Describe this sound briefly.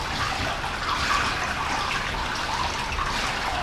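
Hot-spring water running steadily into a bath, an even splashing flow.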